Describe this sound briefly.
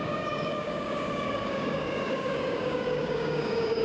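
Warsaw Metro train arriving at the platform.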